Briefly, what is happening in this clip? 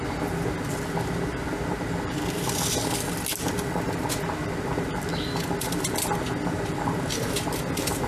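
Dry onion skin crackling and a plastic bag rustling as an onion is peeled by hand.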